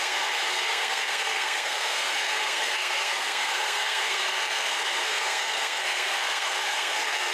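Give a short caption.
Electric fan running with a steady, even hiss of moving air.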